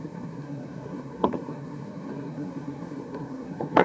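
A few light knocks and clicks from handling a compass and a Geiger counter probe on a wooden table, one about one and a half seconds in and two near the end, over a steady low hum.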